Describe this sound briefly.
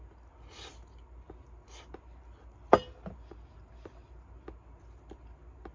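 A person chewing a mouthful of meatballs and rice, with small clicks of chopsticks against a ceramic bowl.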